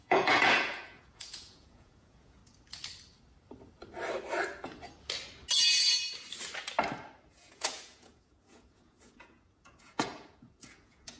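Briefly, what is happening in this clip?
Hand work with wooden boards and a steel tape measure: a string of separate rattles, scrapes and knocks as the boards are handled and fitted and the tape is pulled out and let back.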